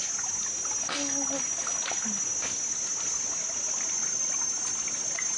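Shallow stream trickling over rocks, under a steady high-pitched buzz. About half a second in there is a sharp tap, followed by a brief vocal sound.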